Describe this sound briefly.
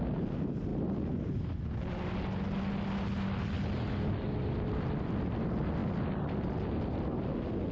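Superbike engine pulling hard under way, its pitch climbing in several separate pulls as the revs rise, over heavy wind rush on the microphone.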